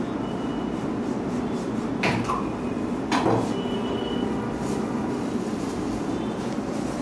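Knife cutting through a frozen anar kulfi, frozen extra hard, on a plastic cutting board: two sharp knocks, one nearly two and a half seconds in and one about three and a half seconds in, over a steady background hum.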